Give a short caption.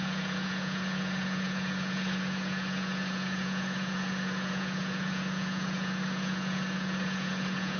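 Tractor engine running steadily under load as it pulls a laser land-leveling scraper through dry soil: a constant low drone with a faint high steady whine above it.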